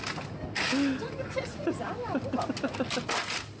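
A foam pool noodle swung and swatting against someone, two short hissy whacks about a second in and near the end, amid children's laughter and shrieks and a shouted "Bam!" at the close.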